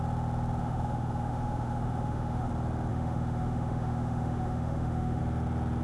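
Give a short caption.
Cessna light aircraft's piston engine and propeller heard inside the cabin in cruise.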